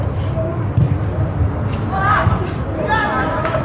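Voices calling out across a football pitch, with one sharp thump about a second in.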